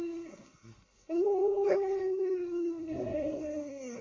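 Husky howling: one howl trails off about half a second in, then after a short pause a long, steady howl of about three seconds that sags in pitch at its end.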